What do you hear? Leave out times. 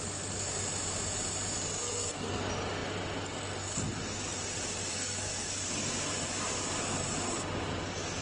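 A 5-ton hydraulic decoiler running under test: a steady machine hum and hiss.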